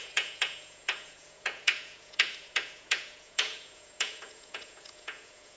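Chalk writing on a blackboard: a dozen or so sharp chalk taps at an uneven pace of about two or three a second as a line of words is written.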